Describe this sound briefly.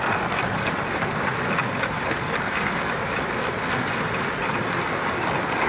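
Gauge 1 model train running along a raised garden track, heard from on board: a steady rattle of wheels on the rails with many irregular sharp clicks as they cross the rail joints.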